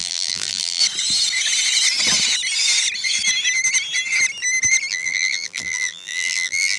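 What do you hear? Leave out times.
Common kestrel nestlings begging, a dense shrill chorus of many calls at once as a parent comes to the nest.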